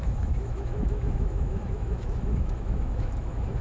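Wind rumbling steadily on the microphone of a camera on a moving e-bike, with road noise from riding over asphalt.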